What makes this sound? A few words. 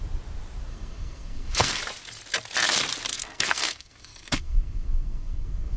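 agave cutting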